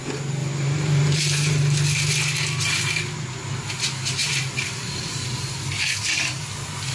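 Metal cookware being handled on a stovetop: a pot and wok knocked and scraped in several short clattering bursts, over a steady low hum.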